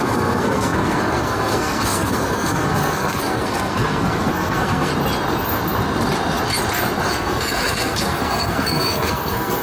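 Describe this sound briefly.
Durango & Silverton narrow-gauge passenger coaches rolling past close by, their wheels clicking over the rail joints.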